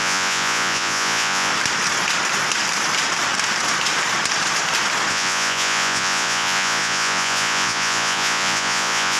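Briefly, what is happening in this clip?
Powerloom running at speed: a dense, fast, steady mechanical clatter.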